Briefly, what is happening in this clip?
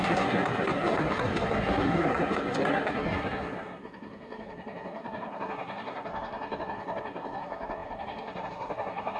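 Steam locomotive hauling coaches, growing steadily louder as it approaches.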